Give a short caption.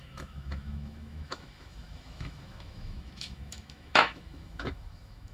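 Small plastic clicks and ticks from a screwdriver and fingers working the plastic casing of a mini radio-speaker, with handling rumble underneath.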